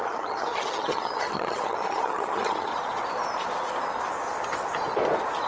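Small birds chirping over open-air ambience, with a faint knock about a second in and a louder double clunk about four and a half seconds in as red bricks are set down in the back of a van.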